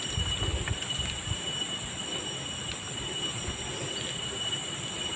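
Steady chorus of forest insects, a thin high continuous whine with a second, higher band above it. A few faint low bumps from handling come in the first second or so.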